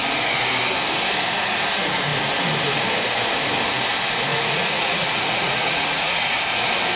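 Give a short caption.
Hair dryer blowing steadily, drying wet watercolour paint on paper.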